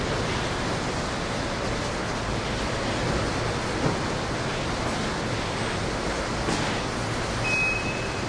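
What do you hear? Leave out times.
Automatic mail-tray un-sleever machinery running with a steady, even rushing noise.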